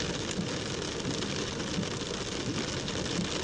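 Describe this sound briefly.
Heavy rain drumming steadily on a moving car, heard from inside the cabin: a dense patter of drops on the roof and windshield mixed with the hiss of the wet road.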